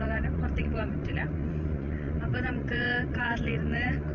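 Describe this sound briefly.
Steady low road and engine noise inside a moving car's cabin, under a woman talking.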